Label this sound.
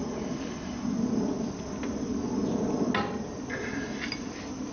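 pry bar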